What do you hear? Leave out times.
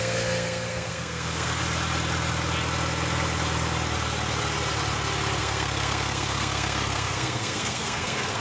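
A wooden fishing boat's engine running steadily under way.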